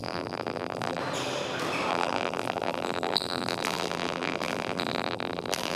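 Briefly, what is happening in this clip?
Badminton rally in a large sports hall.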